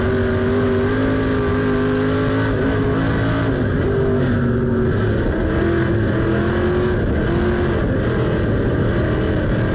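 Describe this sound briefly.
USRA stock car's V8 engine heard from inside the cockpit at racing speed, pitch climbing as it accelerates and dropping as it lifts.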